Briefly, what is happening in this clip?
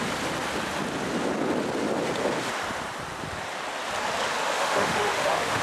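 Sea surf: small waves breaking and washing onto the shore, with wind on the microphone.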